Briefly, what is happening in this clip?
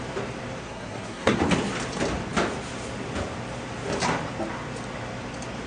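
Aluminium sheet pans being handled, with about five separate clanks and knocks of metal trays on wire racks and a table, over a steady kitchen machinery hum.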